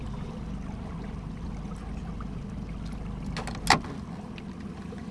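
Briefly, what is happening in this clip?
Steady low rumble of a boat sitting on the water, with water lapping at the hull.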